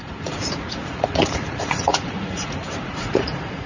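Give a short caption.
Handling noise from unpacking two aluminium folding shovels from their plastic packaging tray.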